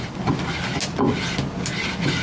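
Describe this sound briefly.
A hand rubbing olive oil around the inside of an unglazed clay baking dish, with scratchy, slick rubbing sounds.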